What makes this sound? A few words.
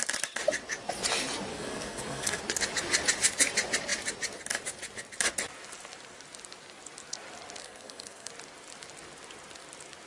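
dog paws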